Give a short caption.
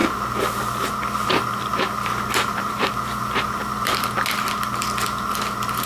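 A thin crispy chocolate sandwich cookie (Oreo Thins) being bitten and chewed: crisp crunching that comes in clusters with pauses between, over a steady background hiss.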